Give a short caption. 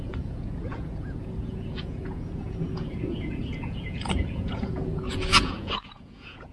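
Lake water sloshing and lapping around a swimmer over a steady low hum, with scattered small knocks and splashes.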